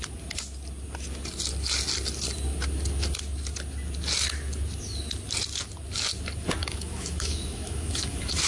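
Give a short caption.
Plastic toy train track pieces clicking and scraping on a concrete floor as they are fitted together: a scatter of small clicks.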